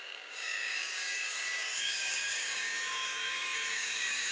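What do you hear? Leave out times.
Makita cordless circular saw spinning up and making one long straight cut through a white-faced board, running steadily under load.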